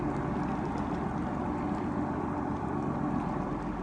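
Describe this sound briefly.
Engine of a moored high-speed passenger boat idling steadily, with water splashing from its stern outlets into the harbour.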